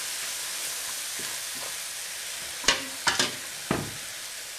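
Flour-and-oil roux with onions sizzling in a hot frying pan as broth is stirred in with a wooden spoon, the sizzle slowly dying down. A few sharp knocks of the spoon against the pan come about three and four seconds in.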